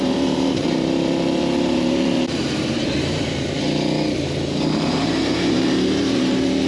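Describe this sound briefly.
Quad fitted with a KTM Duke 790 parallel-twin engine accelerating hard through the gears. The pitch climbs and drops back at each upshift, several times over.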